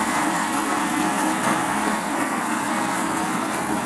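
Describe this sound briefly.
Model locomotive's electric motor and gear drive running and winding down as the DCC throttle is stepped down. It makes a steady whirring hiss that slowly fades.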